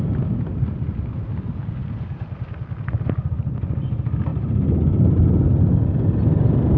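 Motorcycle engine running while riding, with wind buffeting the microphone. It eases off about one and a half seconds in, then grows louder again from about halfway.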